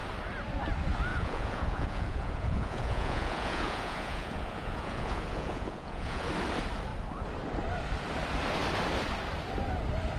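Small waves breaking and washing up a sandy shore, swelling twice in the second half, with wind rumbling on the microphone.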